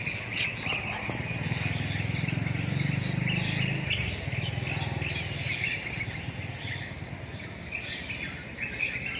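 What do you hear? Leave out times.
Many small birds chirping and twittering, dense short calls through the whole stretch, faint, over a steady high insect buzz.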